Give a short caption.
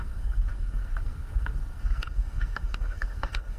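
Uneven low rumble of wind buffeting the microphone, with scattered short high chirps and clicks over it.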